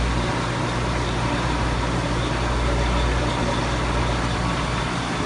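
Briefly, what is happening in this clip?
Steady low mechanical hum over a constant hiss, from aquarium equipment such as filter and water pumps running.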